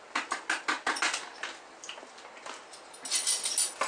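Metal measuring spoons on a ring clicking and clinking in quick light taps, then a louder scratchy rustle near the end.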